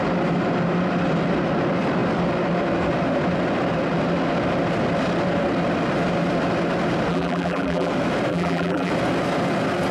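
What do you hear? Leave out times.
London Underground battery locomotives approaching through the tube tunnel and running through the platform: a loud, steady rumble of wheels on rail with a steady hum over it.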